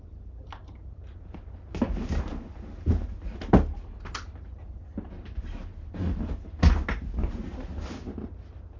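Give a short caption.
Typing on a computer keyboard: several short runs of keystrokes separated by pauses.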